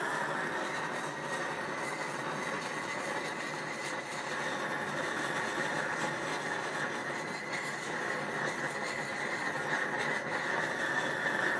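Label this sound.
gas torch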